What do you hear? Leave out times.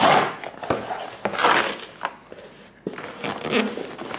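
Cardboard shipping carton and the polystyrene box packed inside it being handled and pulled apart.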